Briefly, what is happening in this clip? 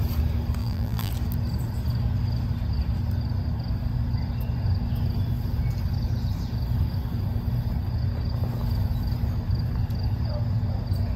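Outdoor ambience of insects trilling steadily, over a low steady rumble, with a few faint rustles and ticks.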